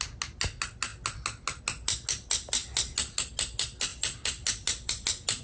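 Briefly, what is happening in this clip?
A Chinese paintbrush loaded with white gouache tapped over and over in sharp, bright clicks to spatter white dots, the splash technique for painting fireworks.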